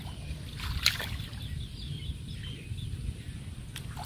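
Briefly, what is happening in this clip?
Shallow muddy water sloshing and splashing around someone wading, with scattered short snaps and rustles as green plants are grabbed and pulled from the mud, over a steady low rumble.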